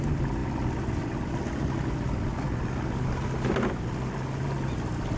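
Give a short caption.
Outboard motor running steadily at low, trolling speed, a constant low hum.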